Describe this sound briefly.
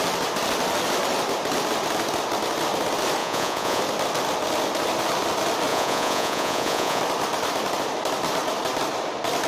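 A string of firecrackers going off on the street in one long, continuous rapid crackle of small bangs that does not let up.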